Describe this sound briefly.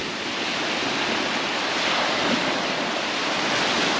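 Sea surf washing onto a beach.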